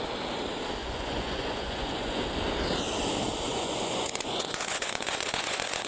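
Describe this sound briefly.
King-size ground fountain firework spraying sparks: a steady, loud hissing rush dense with crackling.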